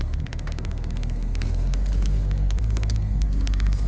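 Car driving on a forest road, heard from inside the cabin: a steady low engine and road rumble that grows a little louder about one and a half seconds in. Many faint sharp clicks run through it.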